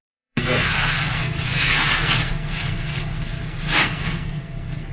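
A brief dropout to dead silence, then rubbing and rustling handling noise as the accordion and things around it are moved, with one sharp click about four seconds in.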